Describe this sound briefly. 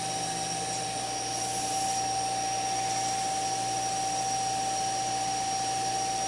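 CNC router running, its spindle giving a steady high whine over a low machine hum.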